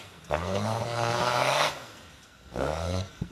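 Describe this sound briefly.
Land Rover Discovery TD5's five-cylinder turbodiesel revved hard under heavy load in a string of bursts, each one climbing in pitch, with short drops off the throttle between them.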